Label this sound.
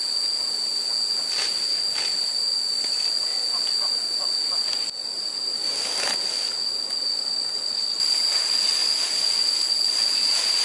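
insects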